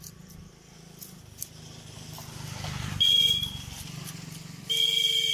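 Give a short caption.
A knife scraping scales off a rohu fish in short, sharp, irregular strokes.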